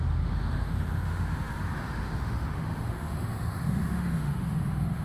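Road traffic close by: motor vehicles running and passing, a steady low rumble with tyre noise.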